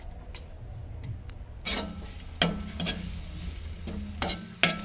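Perforated metal ladle scraping and stirring chopped onion, garlic, chillies and ginger around a wok as they fry in oil. Quiet at first, then from about two seconds in a series of short metal-on-metal scrapes, each with a faint ring.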